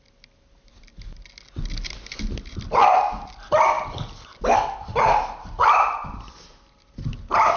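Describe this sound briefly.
Boston Terrier barking at a flashlight beam.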